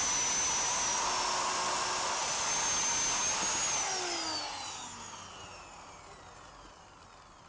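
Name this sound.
chainsaw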